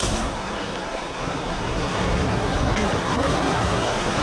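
Surf washing on a pebbly shore, with wind on the microphone. A sharp click comes just after the start and a fainter one about three seconds in.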